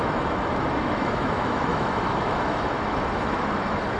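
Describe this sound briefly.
Road traffic noise.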